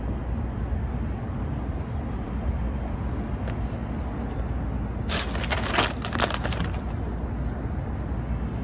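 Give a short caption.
Steady low rumble of road traffic.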